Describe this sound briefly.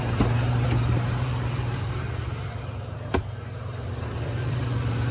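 Fuel pump dispensing diesel into the truck's tank, a steady low hum.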